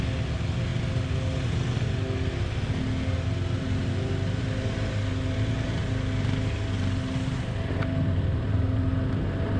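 Onboard sound of a KTM 390 Adventure's single-cylinder engine running steadily at low road speed.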